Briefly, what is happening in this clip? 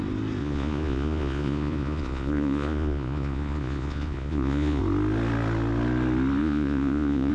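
KTM motocross bike's engine revving up and down with the throttle as it is ridden around a dirt track, heard from on board the bike.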